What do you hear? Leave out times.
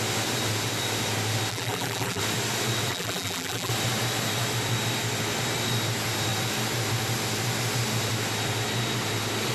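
Sugatec 50 cv two-stage continuous grain vacuum running steadily: the even, loud rush of its blower and electric motors, with a low hum and a thin high whine held constant throughout.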